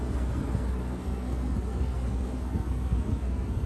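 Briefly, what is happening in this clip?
A motorboat's engine running steadily.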